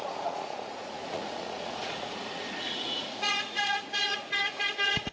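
Busy street traffic, then a vehicle horn honking: one beep about two and a half seconds in, followed by a rapid string of short beeps, about three a second.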